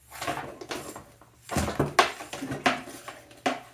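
Small metal lamp parts and hand tools being handled while a lamp socket and its ring are fitted onto the wire: a brief rustle, then a run of sharp clicks and clinks from about two seconds in.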